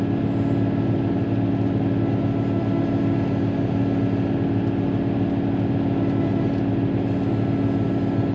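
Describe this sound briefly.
Caterpillar motor grader's diesel engine running at a steady pitch under load, heard from inside the cab.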